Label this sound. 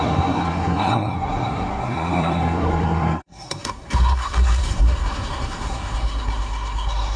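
car chime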